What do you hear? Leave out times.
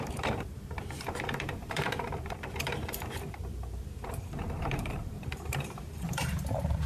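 Small homemade steel coil springs being fitted onto wooden disc hubs with needle-nose pliers: irregular light metallic clicks, clinks and handling rattles.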